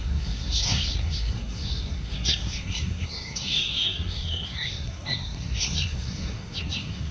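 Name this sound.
birds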